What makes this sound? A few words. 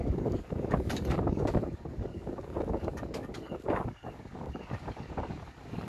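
wind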